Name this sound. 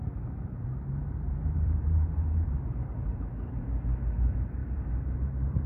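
car engine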